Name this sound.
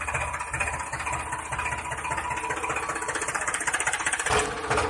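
tractor engine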